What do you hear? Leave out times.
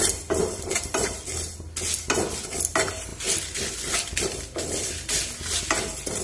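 Spatula stirring and scraping whole spices and dried red chillies around a nonstick frying pan as they dry-roast, a continuous run of irregular scrapes and light clicks against the pan.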